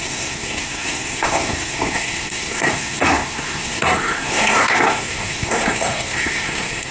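Spatula stirring dry broken wheat with sautéed onion and carrot in a pan over a light frying sizzle. Several sharp scrapes and knocks against the pan come through, the loudest a little under three and a half seconds in.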